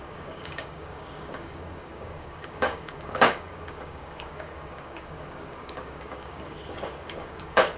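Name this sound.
spatula stirring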